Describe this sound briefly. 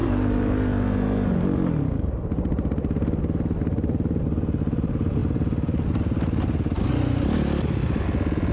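ATV engine running while being ridden, its pitch rising and falling with the throttle.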